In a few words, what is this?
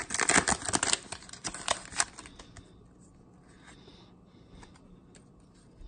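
booster pack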